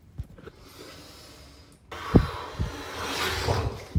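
Rustling, breathy noise close to a phone's microphone as the phone is handled and brought up against the head, with a few soft knocks. It gets much louder about one and a half seconds in, dips briefly, and comes back loud near the end.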